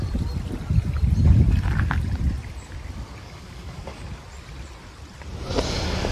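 Weak, iron-rich salt brine trickling out of a spring outlet and running along a shallow channel, with a low rumble over the first two or three seconds.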